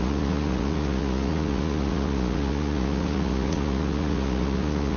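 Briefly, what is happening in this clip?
Steady low electrical hum, with a few faint, sharp clicks spread out from a razor blade cutting grooves into craft foam on a cutting mat.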